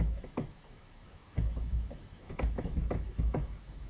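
A series of about seven dull clicks and knocks, irregularly spaced, each a short sharp tap with a thump underneath.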